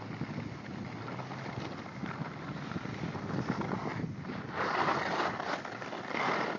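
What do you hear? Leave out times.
Steady rushing scrape of sliding over packed snow on a ski slope.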